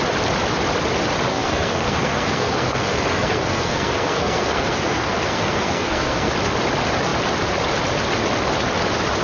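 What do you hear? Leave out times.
Steady, unbroken rush of water, even in level throughout.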